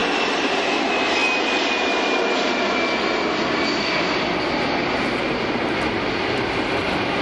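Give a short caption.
Boeing 747 Shuttle Carrier Aircraft's four jet engines running loud and steady as it moves along the runway, with a high whine that slides slowly down in pitch.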